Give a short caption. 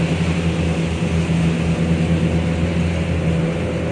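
Yamaha jet boat engine running steadily under way.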